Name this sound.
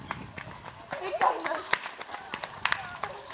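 voices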